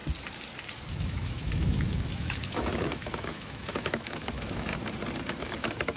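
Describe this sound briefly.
Heavy rain mixed with hail pelting pavement and parked vehicles: a dense steady hiss full of sharp ticks from hailstones and drops.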